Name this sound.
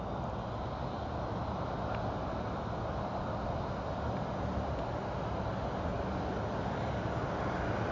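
car engine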